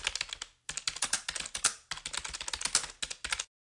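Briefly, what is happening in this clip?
Rapid typing on a computer keyboard: a fast, dense run of key clicks.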